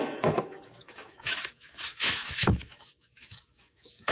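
A pet tearing at a carpet: several rough ripping noises, with a dull thump about two and a half seconds in.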